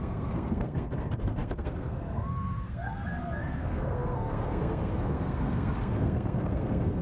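Riders on the Shambhala roller coaster shrieking and yelling as the train crests the lift hill and plunges down the first drop, over a steady rush of wind on the microphone. A quick run of clicks sounds about half a second in, before the screams start.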